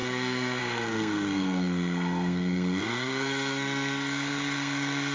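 Portable fire pump's engine running hard. Its pitch sags about half a second in and stays low, then jumps back up about two and a half seconds in and runs steady.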